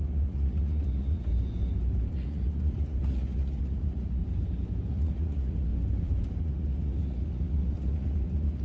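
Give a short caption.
Steady low rumble of an intercity bus driving along, its engine and tyre noise heard from inside the cabin.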